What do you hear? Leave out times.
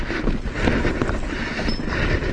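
Whyte S150 mountain bike rolling over a loose, rocky trail: tyres crunching on stones with a steady clatter of rattles and knocks from the chain and frame.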